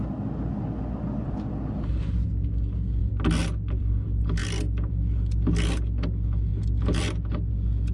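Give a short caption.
Steady low hum.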